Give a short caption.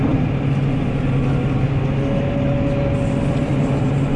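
New Holland tractor's diesel engine running steadily at a constant pitch while pushing a front snowplough through snow.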